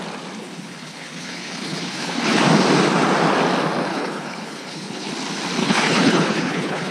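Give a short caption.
Sea waves breaking and washing up a shingle beach.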